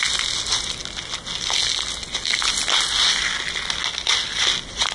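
A small plastic bag crinkling and crackling as it is shaken and tipped, pouring green flakes of recycled button plastic into a plastic cup. Irregular sharp crackles come throughout.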